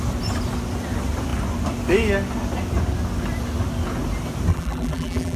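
Escalator machinery running: a steady motor hum over low rumbling from the moving steps.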